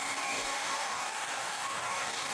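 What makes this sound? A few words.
hair dryer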